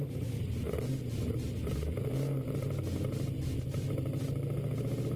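V8 engine with individual throttle bodies idling and being blipped, heard close to its foam-filtered intake stacks. There is a throttle blip at the start and another about half a second in, and the revs begin to climb near the end.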